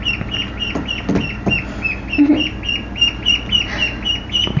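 Ducklings peeping: a steady run of short, high peeps, about four a second.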